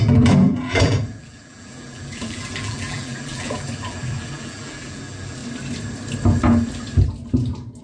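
Kitchen tap running water into the sink, a steady rush, with a burst of knocks and clatter in the first second and a few more knocks near the end.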